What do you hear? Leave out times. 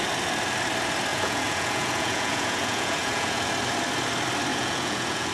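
A steady vehicle engine hum under an even hiss, with a few faint clicks.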